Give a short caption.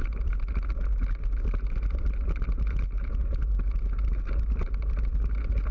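Mountain bike rolling over a loose stony gravel track, heard through an action camera's microphone as a steady heavy rumble of wind and riding vibration with the crunch and rattle of tyres on stones.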